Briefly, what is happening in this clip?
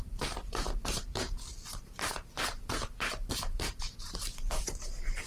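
A deck of tarot cards being shuffled and handled.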